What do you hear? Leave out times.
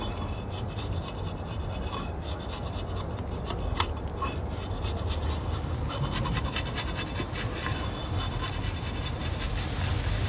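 Large chef's knife blade faintly scraping and shaving along a wooden stick.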